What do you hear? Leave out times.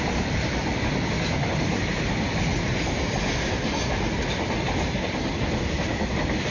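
Twin WAG-5 electric locomotives sounding their horn.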